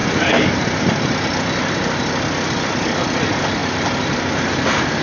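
Class 73 electro-diesel locomotive running on its diesel engine, moving slowly, with a steady engine and running noise heard inside the cab.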